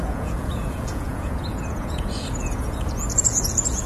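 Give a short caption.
Starling singing: a long, varied run of short clicks, rattles and brief whistled notes.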